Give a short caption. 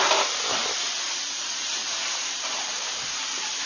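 Food sizzling as it fries in a skillet on the stove: a steady hiss.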